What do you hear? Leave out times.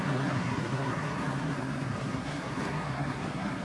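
Road and engine noise inside a moving car's cabin.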